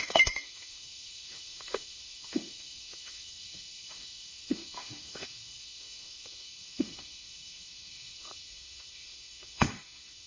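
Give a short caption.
Irregular sharp clinks and knocks of stone on stone as rock is broken and handled by hand.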